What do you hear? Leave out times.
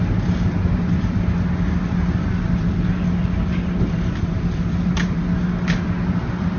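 Inside a moving subway car: a loud steady rumble with a low hum and a few sharp clicks.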